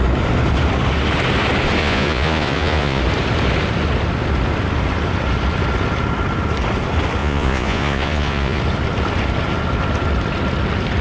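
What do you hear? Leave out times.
Sea waves washing against a rock jetty, with wind buffeting the microphone.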